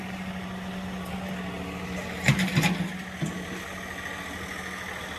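John Deere 3046R compact tractor's three-cylinder diesel engine running steadily as it pulls a box blade over gravel, with a brief loud clatter about halfway through.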